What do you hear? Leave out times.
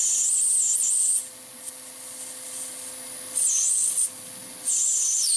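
Chinese mini lathe running with a steady whine while a cutting tool turns brass bar stock.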